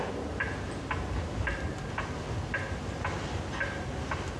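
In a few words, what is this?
clock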